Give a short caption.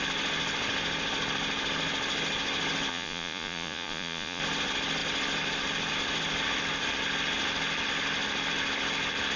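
Steady mechanical hum and whine of the rotors and motors of the aircraft carrying the camera, with a low pulsing throb under it. It holds even throughout, with no rise or fall.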